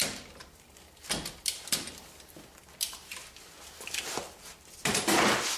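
Hand tools, a wrench and a socket, being handled and set down on a concrete floor: a series of sharp clanks and knocks, the loudest a longer clatter about five seconds in.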